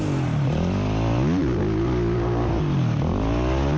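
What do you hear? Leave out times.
Racing ATV engine ridden hard, revving up and dropping back over and over.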